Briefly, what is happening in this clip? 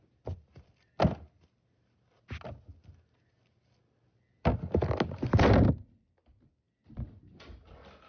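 Irregular thunks, knocks and rubbing of objects being handled close to the microphone.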